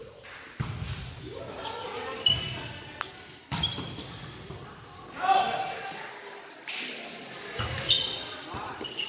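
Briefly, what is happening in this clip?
A volleyball being struck during a rally in a gym: several sharp slaps of the ball off hands and forearms, ringing in the hall, with players calling out between the hits.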